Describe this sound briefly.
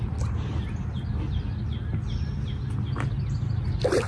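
Outdoor background noise.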